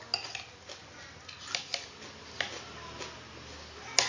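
Metal spoon clinking and scraping against a ceramic plate as food is scooped up: several short sharp clinks, the loudest near the end.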